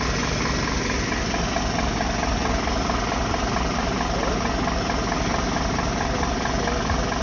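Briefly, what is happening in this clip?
A vehicle engine idling steadily.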